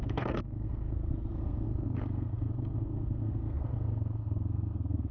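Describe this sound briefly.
Honda CB500X's parallel-twin engine running steadily at low speed up a rutted dirt trail.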